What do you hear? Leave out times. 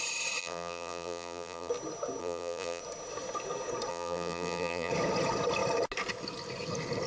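Scuba diver breathing underwater through a regulator.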